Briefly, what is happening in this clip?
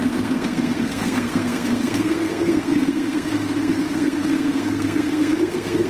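Countertop blender puréeing dates soaked in milk. First a scatter of light clicks and knocks as the jug and lid are handled.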